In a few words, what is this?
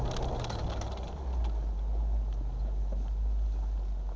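vehicle engine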